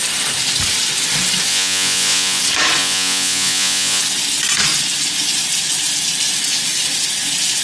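Kitchen tap running steadily into a sink while raw shrimp are rinsed by hand: a steady hiss of water, with brief louder splashes about two and a half and four and a half seconds in.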